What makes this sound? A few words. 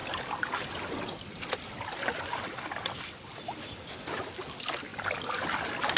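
kayak paddle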